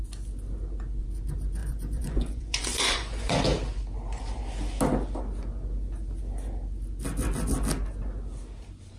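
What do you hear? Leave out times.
Workshop handling of wood: scattered knocks, taps and rubbing or scraping of wood.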